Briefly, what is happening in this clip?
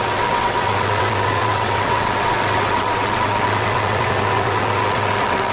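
Lamborghini Centenario's V12 engine idling steadily, with an even whine over the low hum.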